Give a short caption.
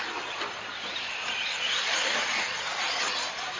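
Electric 1/10-scale 4WD short course RC trucks racing on a dirt track: a steady mix of motor whine that rises and falls in pitch as they speed up and slow, with tyre noise on the dirt.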